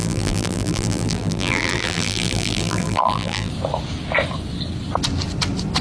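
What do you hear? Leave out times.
Wet makeup brush scrubbed on a textured silicone cleaning mat in soapy water.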